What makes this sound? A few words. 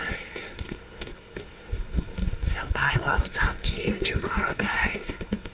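snow globe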